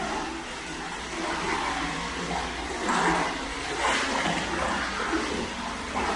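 Hot spring bath water sloshing and splashing as hands stir it, over steady running water, with a couple of louder splashes about halfway through.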